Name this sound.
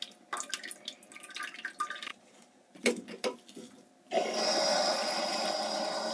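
pouring water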